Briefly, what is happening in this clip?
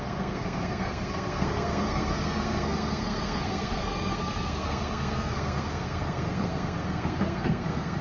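Hyundai Smart 210 crawler excavator's diesel engine running steadily.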